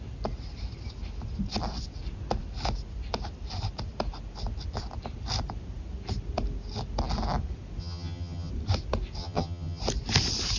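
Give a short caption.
Ballpoint pen writing on paper: faint short scratches and taps of the tip, one stroke after another.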